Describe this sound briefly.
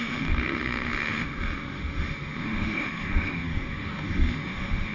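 Motocross bikes revving and running around the track at a distance, their pitch rising and falling, over wind noise on the helmet-mounted microphone. Irregular low knocks on the microphone come and go.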